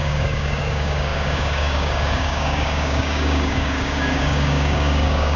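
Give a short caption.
Kubota BX25 subcompact tractor's three-cylinder diesel engine running steadily while the tractor moves, its pitch shifting slightly a couple of times.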